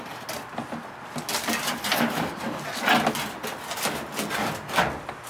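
Plastic wheel-well fender liner scraping, rubbing and flexing against the wheel arch and tire as it is worked out of a pickup's wheel well: an irregular run of scrapes and knocks.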